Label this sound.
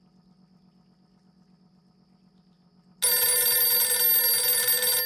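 boom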